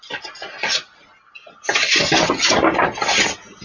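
Page of a hardcover picture book being turned: a few short paper rustles in the first second, then a longer crinkly rustle of about a second and a half.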